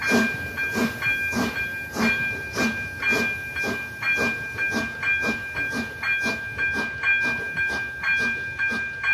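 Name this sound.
steam locomotive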